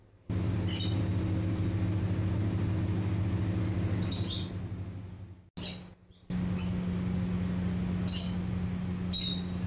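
Birds chirping in short, high calls every second or two over a steady low hum. The whole sound cuts out abruptly twice, briefly at the start and again about five and a half seconds in.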